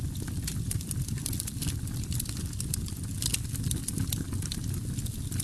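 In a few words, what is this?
crackling noise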